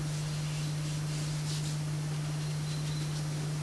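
Steady low electrical hum and hiss, with a few faint soft swishes of a watercolour brush on paper.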